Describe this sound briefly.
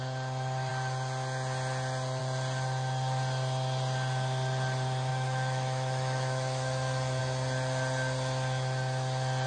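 Echo PB-8010T backpack leaf blower's two-stroke engine running steadily at high throttle, blowing air through its tube.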